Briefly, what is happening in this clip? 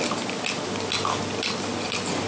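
Boston terrier licking in and around another dog's mouth.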